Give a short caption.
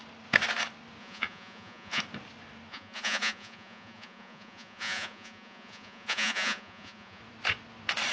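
Cordless drill-driver running in about a dozen short bursts as it turns the screws holding power transistors to an amplifier's aluminium heatsink.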